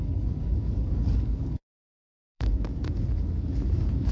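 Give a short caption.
Jet airliner engines at takeoff power, heard inside the cabin: a loud, steady, deep rumble as the plane rolls down the runway and climbs away.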